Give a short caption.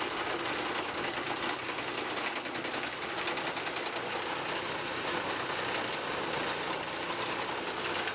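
HeizoHack wood chipper, powered from a New Holland T8.330 tractor, chewing through branches: a loud, dense stream of rapid cracking and splintering over the steady run of the tractor engine and chipper drum.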